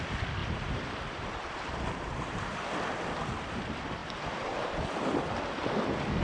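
Whitewater rushing and splashing against a kayak's hull as it is paddled through a rapid, with wind buffeting the camera microphone.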